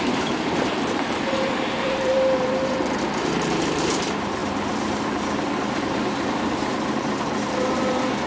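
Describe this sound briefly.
Cabin noise inside a 1996 Scania CN113ALB articulated city bus under way: the diesel engine runs steadily under tyre hiss on the wet road.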